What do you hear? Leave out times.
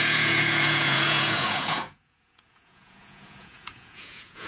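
Angle grinder converted into a homemade belt sander, running with no load: a click.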